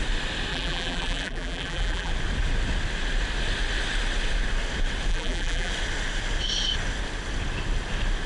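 Wind rumbling on the microphone over the steady wash of surf on coastal rocks, with a brief high squeak about six and a half seconds in.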